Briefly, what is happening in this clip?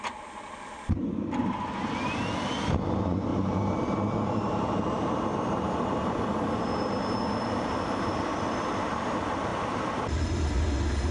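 TS-20B aircraft turbostarter, a small gas turbine running on propane, being started: after a few clicks its starter spins it up with a steadily rising whine.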